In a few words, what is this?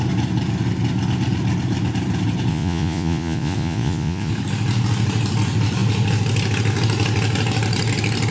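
truck engine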